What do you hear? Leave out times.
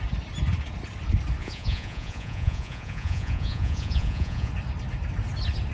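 Outdoor ambience: a few scattered short bird chirps over a faint steady hiss, with an irregular low rumble and soft bumps throughout.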